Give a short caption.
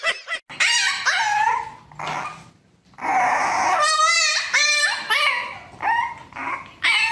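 A puppy whining and yipping.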